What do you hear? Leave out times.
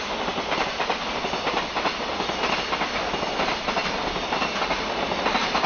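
Container wagons of a long JR Freight train rolling past, their wheels running steadily over the rails with a dense rumble and repeated clicks from the rail joints.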